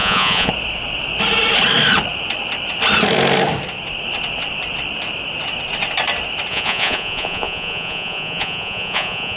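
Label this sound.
power drill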